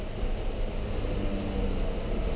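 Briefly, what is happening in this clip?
Race car engine heard from inside the stripped cabin, its pitch climbing repeatedly under acceleration and dropping back, over a steady low rumble of road and wind noise.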